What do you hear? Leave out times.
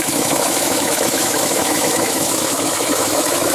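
Shallow snowmelt rivulet running steadily over gravel and stones.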